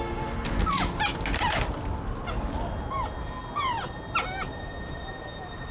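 A small dog whimpering: a string of short, high, wavering cries starting about two and a half seconds in. A few sharp clicks and knocks come earlier, about half a second in.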